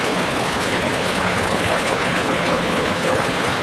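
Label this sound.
rain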